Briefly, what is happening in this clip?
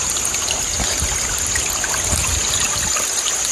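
Shallow water trickling over rocks in a stream, a soft steady sound.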